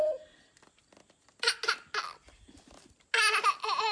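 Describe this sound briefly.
A baby laughing in repeated high-pitched bursts of giggles, with short pauses between them.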